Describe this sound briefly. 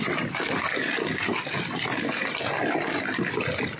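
Water splashing and churning without a break, a dense, even rush of splashes.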